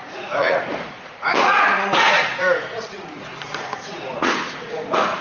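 Indistinct voices of people talking in a large room, broken by a few louder, sharper bursts that spread across the whole sound.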